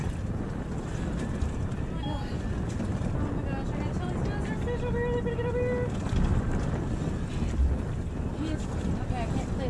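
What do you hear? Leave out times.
Steady wind buffeting the microphone on an open boat, a dense low rumble throughout, with faint bits of a voice now and then.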